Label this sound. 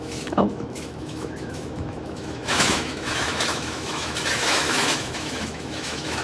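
plastic bag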